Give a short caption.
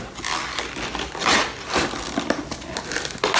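Crinkling and rustling from hands handling a translucent plastic file box, with several sharp clicks and taps.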